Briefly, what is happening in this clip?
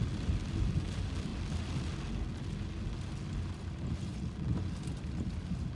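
Heavy rain on a car's roof and windshield heard from inside the cabin, over a steady low rumble from the car and wet road.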